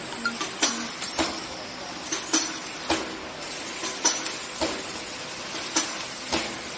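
R-pin wire bending machine running, its forming tooling striking in a steady clanking rhythm of about two strokes a second over the even hum of its electric motor.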